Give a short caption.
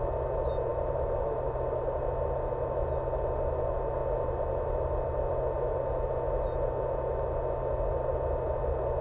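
Steady radio static.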